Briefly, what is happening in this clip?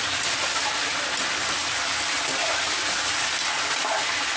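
Sliced potatoes sizzling in hot oil in a black kadai, with a steel spoon scraping and clicking against the pan as they are stirred.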